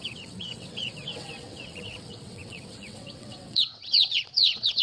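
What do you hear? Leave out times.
Young birds peeping.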